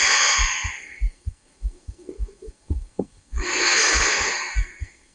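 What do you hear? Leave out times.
A woman's slow, audible yoga breathing.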